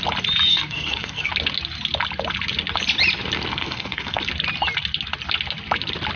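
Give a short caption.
Oriental magpie-robins fluttering and scuffling in a wire cage as a pair is introduced for breeding: repeated wing flaps and rustling against the bars, with short high chirps and trills.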